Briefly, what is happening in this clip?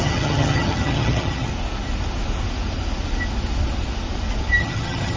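Car engine idling with a steady low rumble.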